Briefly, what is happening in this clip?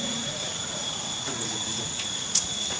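Steady high-pitched insect chorus droning on one tone.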